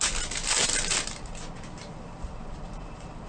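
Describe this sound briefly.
Trading card packs being torn open.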